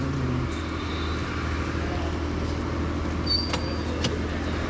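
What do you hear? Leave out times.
Vehicle engine running steadily.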